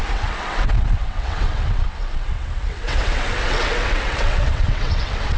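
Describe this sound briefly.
Outdoor street sound.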